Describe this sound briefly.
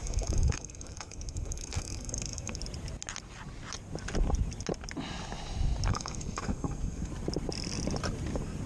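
Scattered sharp clicks and knocks from a spinning rod and reel being handled while a small surface lure is worked across the water, with light splashes.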